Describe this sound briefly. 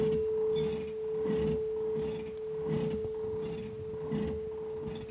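The Vintíř bronze church bell swinging in its wooden frame, its hum ringing on and slowly fading.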